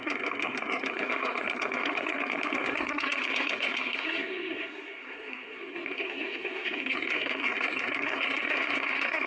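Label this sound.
sewing machine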